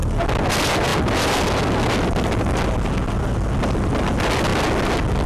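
Loud wind buffeting the microphone in rough open water, with stronger gusts about a second in and again near the end, over a low steady rumble.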